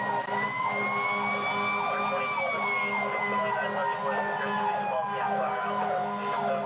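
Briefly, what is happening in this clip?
Fire engine sirens heard from inside the cab on an emergency run.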